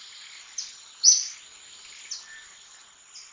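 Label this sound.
bird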